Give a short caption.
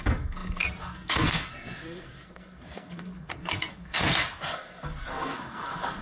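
DeWalt 18V cordless cable stapler firing staples into a timber roof truss to fix lighting cable.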